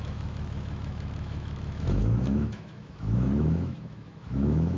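Ford F650's V8 diesel idling, then revved three times in short blips through its vertical exhaust stacks, each rev rising in pitch and dropping back to idle. The stacks' rain-cap flaps lift open with the exhaust pulses.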